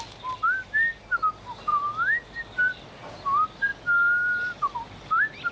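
A person whistling a tune: a clear single tone sliding up and down in quick short notes, with one longer held note about three and a half seconds in.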